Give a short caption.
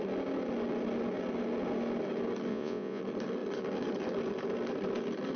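A live band playing loud, heavily distorted electric guitars and bass in a steady, droning wall of noise.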